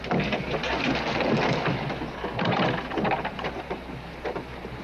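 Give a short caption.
Footsteps and knocking on the wooden plank deck of a river ferry barge.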